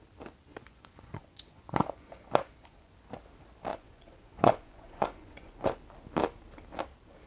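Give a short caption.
Close-miked biting and chewing of a dry, crunchy chunk of 'Velvet' (barkhat) edible clay.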